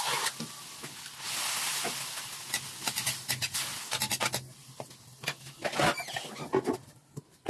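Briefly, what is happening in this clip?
Chicken gizzards sizzling in a hot aluminium wok.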